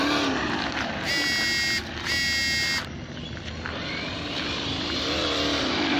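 Losi Baja Rey electric RC truck driving on pavement, its ESS One Plus sound module playing a simulated engine whose revs rise and fall. Two steady high-pitched tones, each under a second long, sound back to back between about one and three seconds in.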